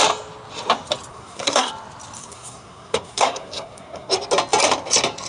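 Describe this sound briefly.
Irregular clicks and clanks, some with a short metallic ring, from handling an outdoor cooking stove while trying to light it.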